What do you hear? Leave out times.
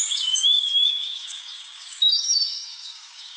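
Many small birds chirping and twittering in a dense chorus of quick overlapping calls, with a couple of brief lulls.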